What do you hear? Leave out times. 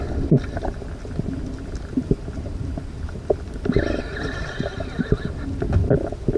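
Underwater sound heard through a diving camera's housing.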